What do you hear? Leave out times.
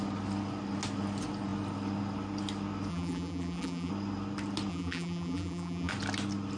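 Metal tongs tossing raw chicken wings in marinade in a plastic bowl.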